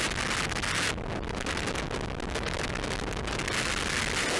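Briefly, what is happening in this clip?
Freefall wind rushing over a skydiver's helmet-camera microphone.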